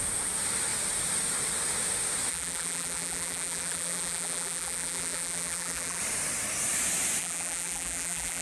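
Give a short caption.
Waterfall pouring into its plunge pool: a steady, loud rush of falling water.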